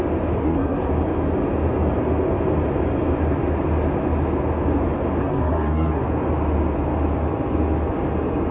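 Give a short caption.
Airbus A320 jet engines running at low taxi power: a steady rumble and hiss.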